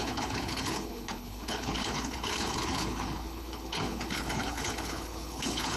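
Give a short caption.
Caterpillar 312BL excavator's diesel engine running steadily, with frequent irregular knocks and scrapes as the bucket digs into rock and soil.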